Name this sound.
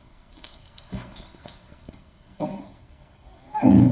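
dog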